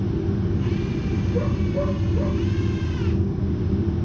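Cordless drill driving a self-drilling screw through plastic garden edging into a car's front bumper, running for about two and a half seconds and stopping abruptly, with some squealing tones as it bites. A steady low rumble runs underneath.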